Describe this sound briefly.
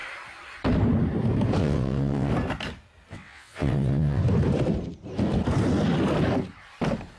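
Skateboard riding a homemade wooden mini ramp: rumbling wheels on the ramp surface with thunks and slaps from the board and the landings, in short stretches that cut off abruptly.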